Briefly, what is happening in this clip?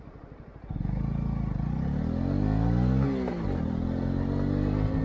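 Stock exhaust of a Honda CB125R's single-cylinder 125 cc engine heard from the rider's chest, with wind noise.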